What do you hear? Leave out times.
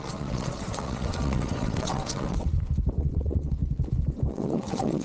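Wind buffeting the microphone over the low rumble of e-bike tyres rolling on a leaf-covered gravel trail.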